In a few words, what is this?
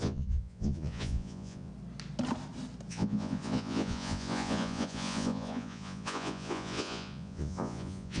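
handling noise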